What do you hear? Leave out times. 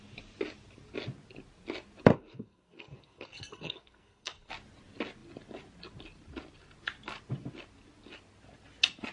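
Close-up biting and chewing of raw green baby mango slices: many irregular crisp crunches as the firm, unripe flesh is bitten and chewed.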